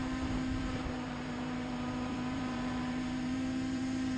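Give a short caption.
Racing hovercraft's engine and fan running hard at high, steady revs, heard onboard.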